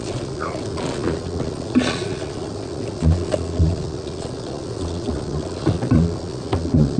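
Handling noise from hands working a plastic cup at a table: scattered soft, irregular knocks with a brief rustle about one and a half seconds in.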